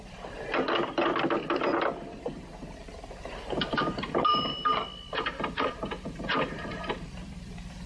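Rotary telephone being worked: a quick run of about ten clicks about a second in, like a dial returning, then a second stretch of clicking with a brief bell-like ring partway through.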